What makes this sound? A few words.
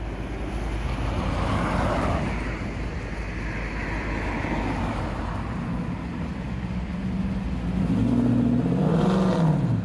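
car engine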